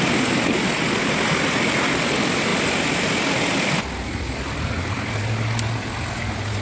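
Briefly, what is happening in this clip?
Stream water rushing, a steady full rushing noise with low rumbling under it.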